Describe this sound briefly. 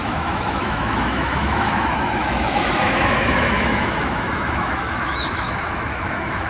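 Road traffic.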